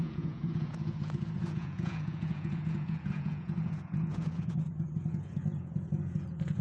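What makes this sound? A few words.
pickup engine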